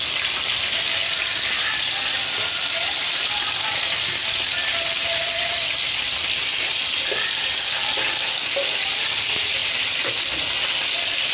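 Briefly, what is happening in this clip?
Whole fish sizzling steadily in hot oil in a pan.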